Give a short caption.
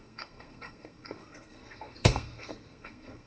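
Close-up eating sounds.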